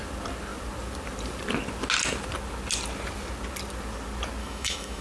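Dabai seed kernels (kenyat) being bitten and chewed, with a few sharp crunches: the loudest about two seconds in, others near three and five seconds.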